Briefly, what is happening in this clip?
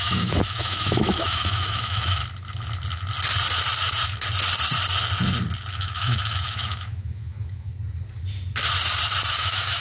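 Battery-powered Thomas & Friends toy engines running on plastic track.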